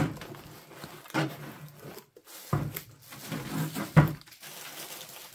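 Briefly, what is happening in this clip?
Cardboard shipping box and plastic mailer bag being opened by hand: irregular rustling, crinkling and tearing of cardboard, tape and plastic, with sharp clicks and knocks as the box is handled on the table.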